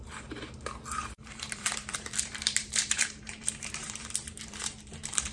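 Plastic candy wrapper being crinkled and peeled off a lollipop by hand: a run of quick, irregular crackles.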